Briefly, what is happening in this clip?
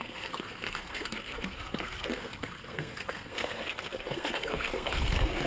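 A shallow mountain stream running, with irregular splashes of dogs playing in the water.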